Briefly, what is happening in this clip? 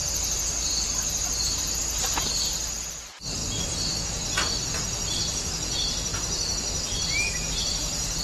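Insects chirring steadily in a high, evenly pulsing rhythm, with a bird calling over it.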